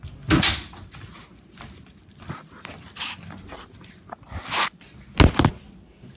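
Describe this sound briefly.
Handling noise from a camera being picked up and moved about: irregular rustling and scattered knocks against the microphone.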